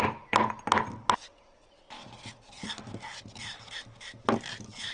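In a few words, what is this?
mortar and pestle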